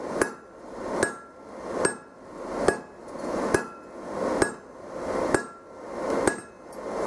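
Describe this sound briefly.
A hand hammer strikes red-hot steel on an anvil in a steady rhythm.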